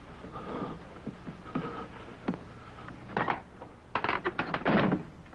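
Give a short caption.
A sharp knock.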